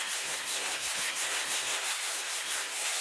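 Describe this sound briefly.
Handheld sanding block with sandpaper sanding dried drywall joint compound (mud) in up-and-down strokes, to feather a crack repair smooth into the wall.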